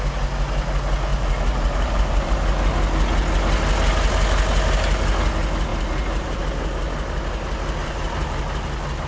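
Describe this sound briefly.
Mercedes-Benz SK 2629 tipper truck's diesel engine idling with a steady low rumble.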